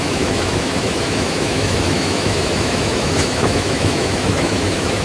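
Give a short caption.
Woodland outdoor ambience: a steady high-pitched hiss with a few faint ticks.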